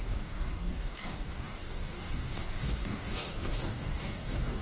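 Small, irregular clicks and scrapes of hand-fitted hardware: a flange nut being turned by hand onto an M3 screw on an acrylic belt tensioner. The sharpest clicks come about a second and a half and three and a half seconds in.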